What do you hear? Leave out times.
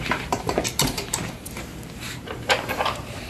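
Irregular light metallic clicks and taps as a bolt and nut are handled and fitted into the slots of a mini lathe's steel casting.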